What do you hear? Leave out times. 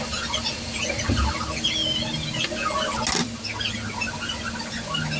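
Semolina bread squares cooking in fat on a flat griddle.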